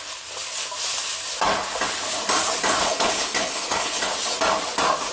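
Spatula stirring and scraping sliced bitter gourd, onion and tomato in a frying pan, over a faint sizzle. The scraping strokes begin about one and a half seconds in and come about every half second.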